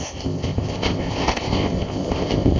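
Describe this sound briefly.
Downhill mountain bike descending fast on a dirt trail: wind buffeting the camera microphone over a constant clatter of the bike and its tyres on the rough ground.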